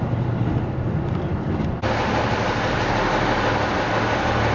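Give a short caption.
KiHa 75 diesel railcar running at speed, heard from inside: a heavy low rumble with wheels clicking over rail joints.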